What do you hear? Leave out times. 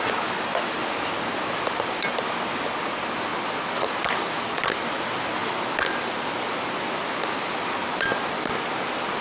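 Sharp, irregular clicks and taps of small plastic vials and caps being handled, about nine in all, over a steady background hiss.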